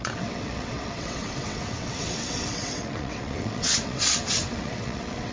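Tailor's steam iron letting off steam: a soft hiss, then three short, loud hisses in quick succession about three and a half seconds in, with a single click just after the start.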